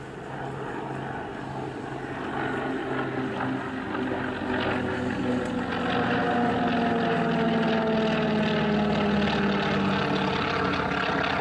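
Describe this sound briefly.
Two propeller aircraft flying past in close formation: the North American Rockwell OV-10B Bronco's twin turboprops together with a single-engine piston warbird.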